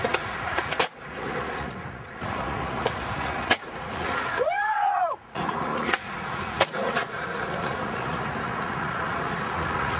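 Skateboard wheels rolling over concrete with a steady rough grind, broken by several sharp clacks of the board hitting the ground. About four and a half seconds in comes a short tone that rises and falls.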